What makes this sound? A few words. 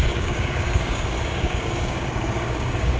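train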